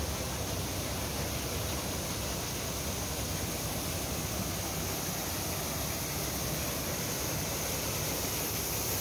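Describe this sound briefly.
Tractor-driven maize sheller threshing under load: a steady, dense rush of the machine and shelled corn kernels pouring, over the steady hum of the Massey Ferguson 260's three-cylinder diesel engine driving it through the PTO shaft.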